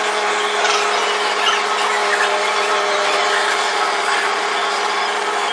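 Kinetic drawing machine running: a steady electric motor hum with a mechanical whirr and a few faint squeaks of moving parts.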